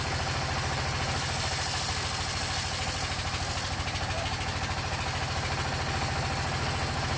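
A sawmill's engine running at a steady speed with a fast, even chugging beat as it drives a large band saw. A thin, steady high whine sits above it.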